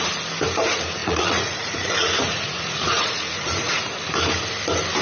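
Chicken fry sizzling in a metal pan while a steel spoon stirs it. The spoon scrapes and knocks against the pan about once a second.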